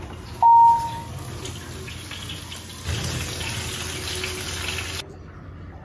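Roast chicken thighs sizzling in their fat in a metal roasting pan as it is drawn out of the oven, the sizzle growing louder about two and a half seconds in and stopping short about four and a half seconds in. A single loud short beep sounds just under half a second in.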